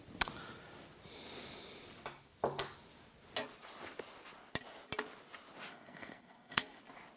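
Handling sounds at a workbench: about half a dozen sharp clicks and taps, with a brief rub, as a metal pinstriping tool and a straight edge are lifted off and set down on a painted steel door panel.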